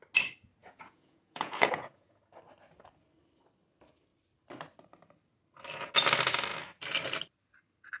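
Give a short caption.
Plastic toy kitchen pieces (pots, stoves, cups and play food) being picked up and set down on a table.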